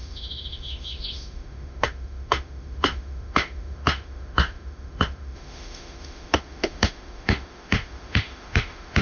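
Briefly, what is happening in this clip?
Hatchet chopping a point onto a wooden stake.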